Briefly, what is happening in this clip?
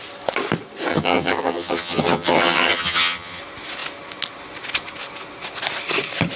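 LEGO bricks being handled and pressed together: several sharp plastic clicks scattered between stretches of rustling and scraping.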